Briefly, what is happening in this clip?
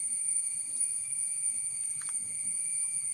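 Insects droning steadily at a high pitch, over a soft, uneven rustle of footsteps on a leaf-strewn dirt path.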